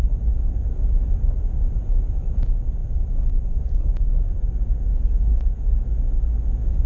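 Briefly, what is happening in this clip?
Steady low rumble of a car driving on a paved road, heard from inside the cabin, with a few faint ticks.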